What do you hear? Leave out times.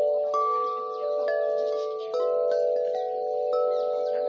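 Wind chimes ringing, several clear tones overlapping and ringing on, with new strikes sounding at irregular moments.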